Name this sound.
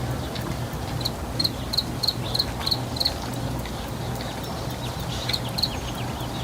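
chirping animal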